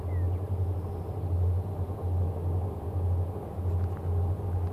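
Diesel locomotive engine of a coal train running, a low rumble that throbs about one and a half times a second.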